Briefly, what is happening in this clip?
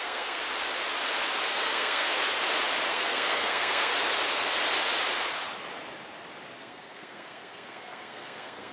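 Ocean surf: waves breaking and washing in as a steady rush.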